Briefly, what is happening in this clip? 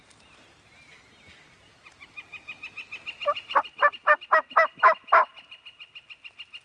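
Wild turkey gobbler gobbling close by.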